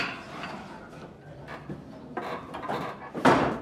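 Wooden upright pedal loom being worked by hand: a knock near the start, then soft sliding and rubbing of wood and yarn as the beater and shuttle are handled, swelling briefly near the end.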